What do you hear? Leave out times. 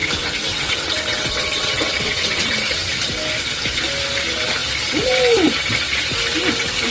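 Hot oil sizzling and crackling steadily in a pot as green peppers deep-fry.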